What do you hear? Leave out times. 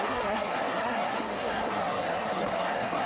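Tatra 815 tipper truck's air-cooled diesel engine running steadily under way at low speed.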